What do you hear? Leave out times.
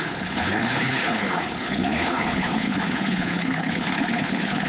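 Force 15 HP two-cylinder two-stroke outboard running in a test barrel.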